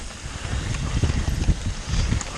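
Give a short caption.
Mountain bike descending a rough dirt and stony trail: tyres crunching over the ground with irregular clattering knocks and rattles from the bike, under a heavy rumble of wind on the microphone.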